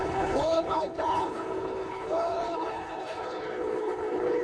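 Passenger train's horn sounding one long, loud, steady chord as it bears down on a level crossing, warning a car hauler stuck on the tracks. A few short rising-and-falling squeals sound over it in the first half.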